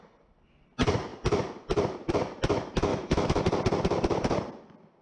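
SIG Sauer P320 striker-fired pistol in .40 calibre firing a rapid string of more than a dozen shots, starting about a second in, the shots coming faster toward the end and stopping shortly before the end, with echo filling the gaps between them.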